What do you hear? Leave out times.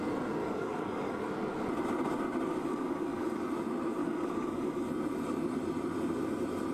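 Propane forge burners running with a steady rushing hiss while a steel billet heats.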